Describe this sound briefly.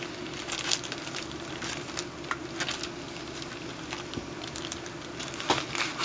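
A thin plastic bag worn over a hand crinkling in small, irregular crackles as it rubs oil dye into leather, with a few sharper clicks.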